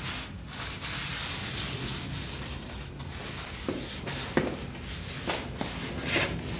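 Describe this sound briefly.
Rag scrubbing the metal flange of the lathe's head cover clean with acetone: steady rubbing strokes.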